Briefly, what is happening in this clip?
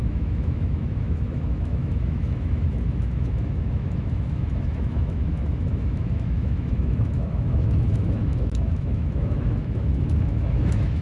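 Steady low rumble of a Shinkansen bullet train's passenger cabin at speed, with a few faint clicks along the way.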